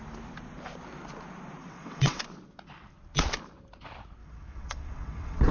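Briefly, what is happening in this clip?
Shotgun fired at pigeons from a hide.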